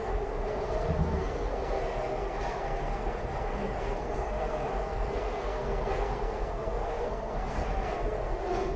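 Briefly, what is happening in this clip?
SEPTA Market–Frankford Line train running along elevated track, heard from inside the car: a steady rumble of wheels on the rails.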